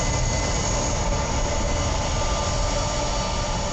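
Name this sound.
airliner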